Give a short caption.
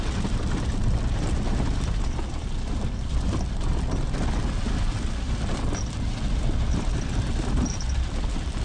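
Suzuki Jimny Sierra driving along a rough dirt road: its engine running steadily under a low rumble from the tyres and suspension, with scattered knocks as it goes over the bumpy surface.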